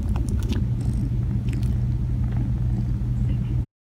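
Siamese cat purring close up, a quiet, steady low rumble, with faint small clicks of a kitten nursing; it cuts off suddenly just before the end.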